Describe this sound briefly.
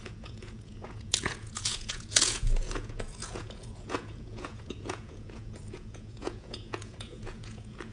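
Close-miked eating: chewing and biting mouthfuls of puri with spiced potato curry, wet mouth clicks and smacks with sharp crisp crunches now and then.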